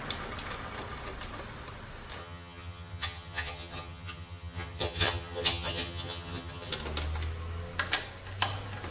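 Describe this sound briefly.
Hand ratchet clicking in several short runs of quick ticks as the bolts of an automatic transmission valve body are snugged down.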